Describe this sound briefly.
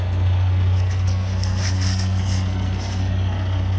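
Can-Am Spyder three-wheeler's engine idling with a steady, even low hum.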